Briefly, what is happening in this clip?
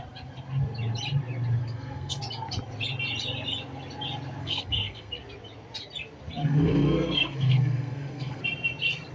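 Budgerigars chirping and chattering in many short bursts.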